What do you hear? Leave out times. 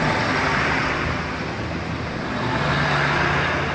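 Taiwan Railway diesel multiple-unit train passing close by, its underfloor diesel engines humming and its wheels running on the rails.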